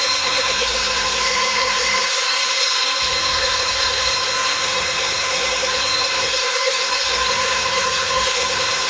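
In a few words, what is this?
drill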